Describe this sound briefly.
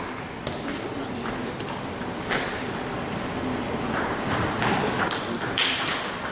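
Table tennis ball clicking off the bats and bouncing on the table in repeated short rallies, with voices talking in the background.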